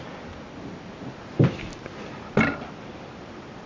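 Two short, sharp knocks about a second apart over a steady faint hiss.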